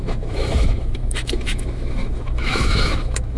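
Plastic fork scraping and poking through salad on a paper plate: scattered light clicks, and a longer scrape a little past two and a half seconds in. A steady low hum runs underneath.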